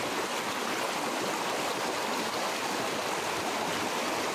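Fast-flowing river rushing steadily, a strong current strong enough to sweep a person away.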